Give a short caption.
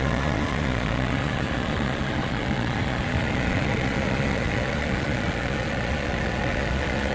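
Texan Top Class light aircraft's piston engine and propeller droning steadily at cruise power, heard from inside the cockpit.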